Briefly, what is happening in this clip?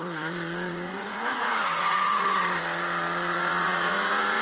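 Rally cars driven hard one after another, among them Lada 2101 and 2107 saloons: four-cylinder engines revving high, the pitch rising and falling as they shift gear and lift off, with tyres sliding on a loose surface.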